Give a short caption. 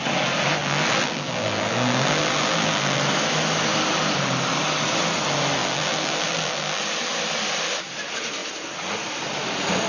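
John Deere pulling tractor's engine running at full power under load as it drags the weight-transfer sled.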